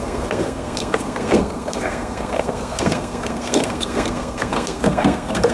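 Scattered light clicks, taps and knocks of hands fumbling blind behind a classic Mini's dashboard gauges, with a couple of louder knocks about one and a half seconds in and near the end.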